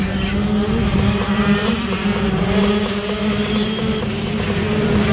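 A pack of racing quads (ATVs) pulling away from the start together, many engines revving hard at high rpm.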